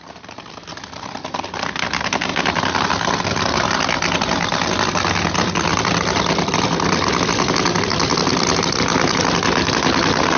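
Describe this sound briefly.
Funny car engine running at idle with a steady low rumble.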